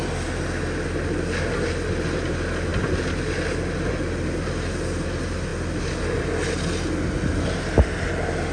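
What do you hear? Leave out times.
High-pressure water jet spraying steadily against the inside of a vacuum truck's steel tank, with sludge and water splashing out, over a constant low engine drone.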